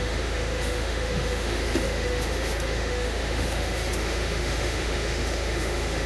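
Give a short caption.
Kia Carnival minivan idling steadily, heard from beside the driver's door.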